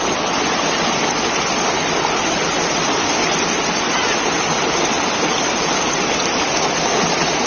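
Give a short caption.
Rocky stream rushing over and between boulders below a waterfall: a steady, even rush of white water.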